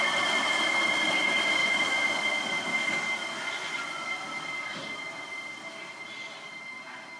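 Seibu 8500 series rubber-tyred guideway train running past and away around a curve. A steady high-pitched squeal and a whine that slowly falls in pitch run over the running noise, and the whole sound fades from about one and a half seconds in as the train recedes.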